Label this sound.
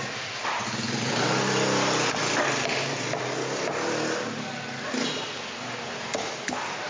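vehicle engine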